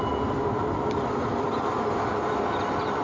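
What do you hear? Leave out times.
Electric multiple unit (EMU) local train running on the track with a steady rumble and hum, as it approaches slowly.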